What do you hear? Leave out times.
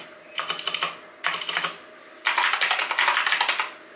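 Typing on a Shipadoo JK200 keyboard with clicky, tactile X Blue switches, knockoffs of Cherry MX Blues; the keystrokes are clicky and loud.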